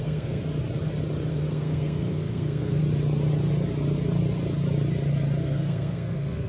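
A steady low engine drone, running without a break and swelling slightly midway.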